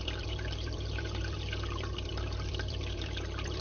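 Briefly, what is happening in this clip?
Aquarium water circulating and trickling steadily, with faint drips, over a steady low hum.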